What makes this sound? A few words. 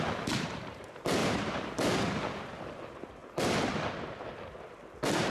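fireworks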